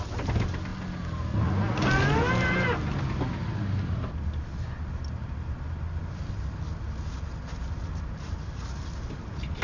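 Truck-mounted 12,000 lb electric winch pulling a boat trailer on its steel cable: a steady low mechanical hum, with a louder, wavering higher-pitched sound about one and a half seconds in.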